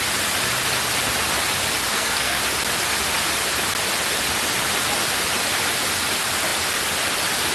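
Water spilling steadily down the stepped tiers of a cascade fountain, a constant rushing hiss.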